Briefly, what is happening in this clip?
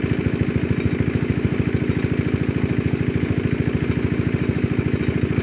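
A motor engine running steadily, an even, unchanging drone with no revving.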